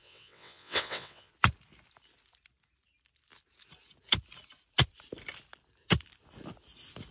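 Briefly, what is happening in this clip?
Narrow-bladed hand hoe chopping into dry, stony soil and roots.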